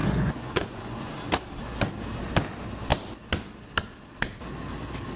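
Eight sharp knocks, spaced unevenly about half a second apart, over a steady background noise.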